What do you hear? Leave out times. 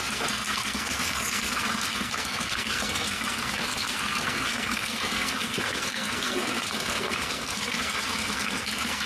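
Water running and splashing steadily into a garden goldfish pond, an even, unbroken rush.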